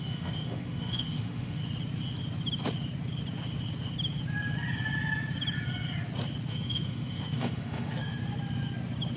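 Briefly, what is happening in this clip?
Insects chirping in a steady, even rhythm over a constant high-pitched insect drone.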